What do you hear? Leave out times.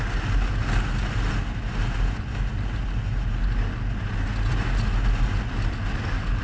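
Mercedes-Benz W126 on the move: steady engine, tyre and wind noise of a car cruising, with a deep rumble under a broad road hiss.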